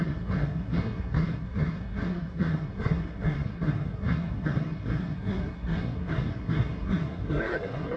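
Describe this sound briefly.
Reading & Northern 425's 4-6-2 Pacific steam locomotive chuffing in a fast, even rhythm as it pulls its train.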